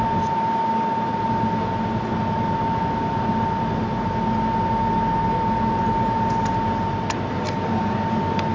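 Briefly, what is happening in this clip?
Steady room noise of a computer lab full of running desktop computers: an even hum with a constant mid-pitched whine held throughout, and a few faint scattered clicks.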